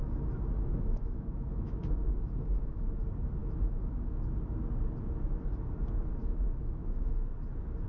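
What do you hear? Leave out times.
Steady low rumble of a car driving: engine and tyre noise on the road, even throughout.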